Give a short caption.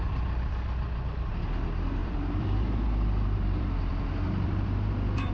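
John Deere 310EK loader backhoe's diesel engine running steadily with a deep, even hum.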